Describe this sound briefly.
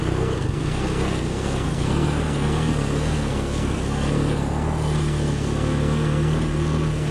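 Honda ATC 200M three-wheeler's single-cylinder four-stroke engine running under way over rocks and gravel.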